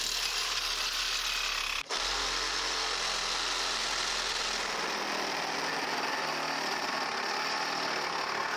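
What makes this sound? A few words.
reciprocating saw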